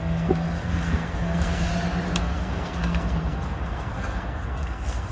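Steady low rumble of traffic, with a low hum that stops a little over halfway through and a few light clicks.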